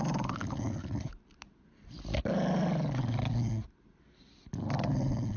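Small white chihuahua growling in three long growls, the second sliding down in pitch.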